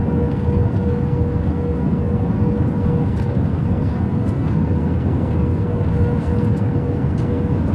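Airbus A319 cabin noise heard from an aisle seat: a steady deep rumble of the engines and airflow, with a thin steady whine held over it.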